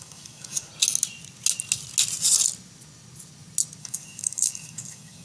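Brittle carbonized pineapple leaves snapping off by hand: a scatter of small, sharp, crisp snaps and crackles, with a short run of crackling about two seconds in.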